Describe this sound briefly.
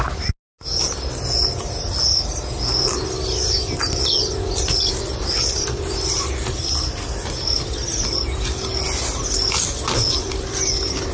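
Insects chirping in a rural field: a high chirp repeating at an even pace over a steady high-pitched tone.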